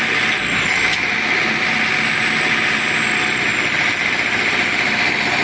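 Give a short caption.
Caterpillar motor grader working: its diesel engine runs steadily under load while the blade scrapes through soil.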